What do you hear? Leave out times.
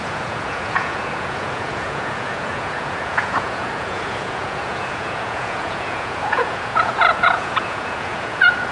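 Wild turkey calling: a few short single calls.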